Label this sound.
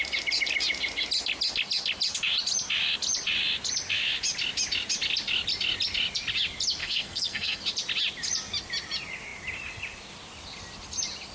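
nightingale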